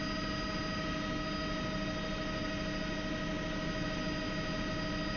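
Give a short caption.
Helicopter in steady flight, heard from inside the cabin: a constant drone of engine and rotor with several steady whining tones over it, unchanging throughout.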